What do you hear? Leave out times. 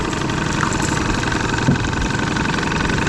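Boat's outboard motor idling steadily.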